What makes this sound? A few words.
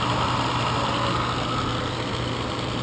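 drill press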